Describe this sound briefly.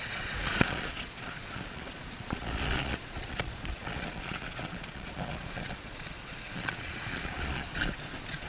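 Wind buffeting the microphone in uneven low rumbles, with the rustle of a jacket sleeve and a few sharp clicks as hands handle a caught skate on the sand.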